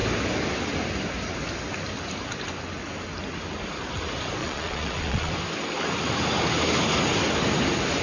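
Small sea waves washing in over rocks and a pebble beach: a steady wash that eases off in the middle and swells again near the end.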